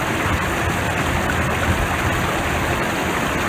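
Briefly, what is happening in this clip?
Steady rushing noise of wind buffeting a phone's microphone, with an unsteady low rumble underneath.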